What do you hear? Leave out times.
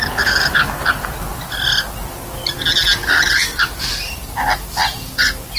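Birds calling in many short chirps and squawks.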